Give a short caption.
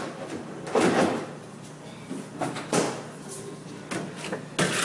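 A cardboard cereal box being handled and opened, with scattered rustles, clicks and one sharp knock.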